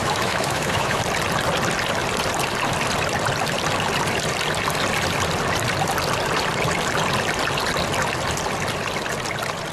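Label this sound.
stream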